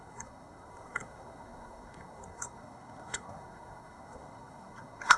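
Computer keys tapped one at a time at an uneven pace, about eight separate clicks, with one louder click about five seconds in. A faint steady hiss lies underneath.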